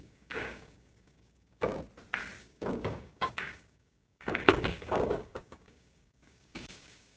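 Pool balls knocking on a billiard table during play: a run of sharp knocks and thuds, with a denser clatter about five seconds in.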